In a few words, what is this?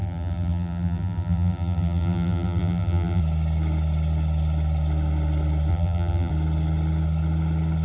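tractor engine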